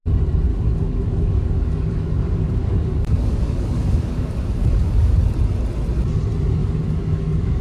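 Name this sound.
vehicle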